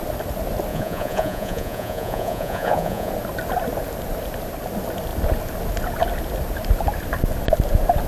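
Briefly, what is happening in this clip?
Muffled underwater sound through an action camera's waterproof housing: a faint steady hum of water noise.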